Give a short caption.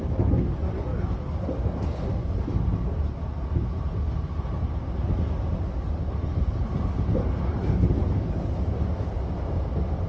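Running noise inside a moving Hankyu Kobe Line commuter train car: a steady rumble of wheels on rails with scattered knocks from the track.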